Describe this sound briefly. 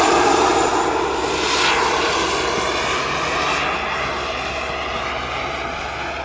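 Turbine engine of a radio-controlled model jet flying past low.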